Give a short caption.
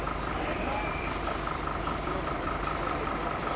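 Fire engine's diesel engine running steadily, with a steady high whine over it, as it drives the pump feeding the hoses.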